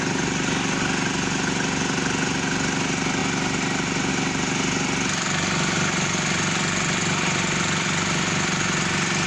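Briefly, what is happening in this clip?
Engine-driven portable borehole drilling rig and its mud pump running steadily while the bit is cutting into the ground and drilling mud circulates.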